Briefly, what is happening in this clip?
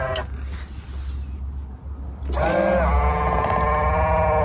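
Small electric motor of a power folding side mirror whining as it swings the mirror housing.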